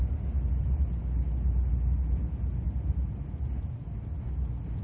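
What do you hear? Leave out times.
Steady low rumble of an ITX-Saemaeul electric multiple-unit train running at speed, heard from inside the passenger cabin.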